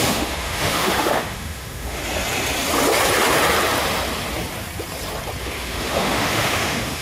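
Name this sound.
sea waves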